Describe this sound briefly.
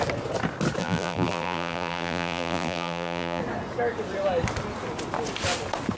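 Wood and brush being carried and handled on a dirt path.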